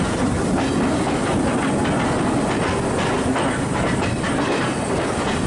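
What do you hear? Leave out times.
GNR V class 4-4-0 steam locomotive No.85 Merlin rolling slowly along the track, heard from its own footplate as a steady rumble and clatter of wheels on rails.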